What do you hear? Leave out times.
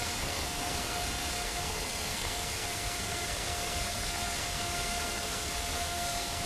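GEnx turbofan jet engine decelerating: a steady rush of air with a whining fan tone and its overtones, falling slowly in pitch as the 18-blade carbon-fibre fan spools down.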